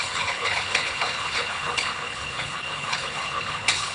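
A metal spoon stirring instant yeast into warm water in a bowl: a soft, steady swishing with a few light clicks of the spoon against the bowl.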